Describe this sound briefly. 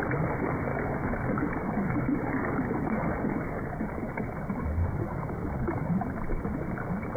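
Muscovy duck bathing in shallow water, splashing and beating its wings on the surface.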